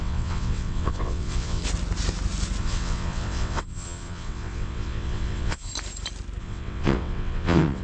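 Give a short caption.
Sledgehammer striking stone boulders to split them.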